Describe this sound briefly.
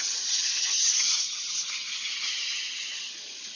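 A click.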